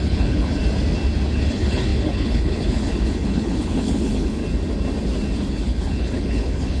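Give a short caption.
Union Pacific freight train cars rolling past on the track: a steady rumble of steel wheels on rail, with a faint steady high whine.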